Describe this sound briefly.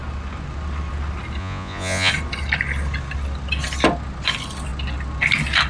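Plastic Lego Duplo bricks scraping and clattering as a toy loader-dump truck is pushed into them and its dump bed tipped.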